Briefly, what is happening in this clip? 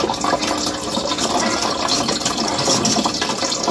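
Water running and trickling steadily in a turtle tank, with small drips and splashes throughout, the sound of the aquarium's filter outflow.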